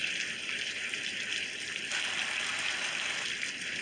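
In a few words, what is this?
rain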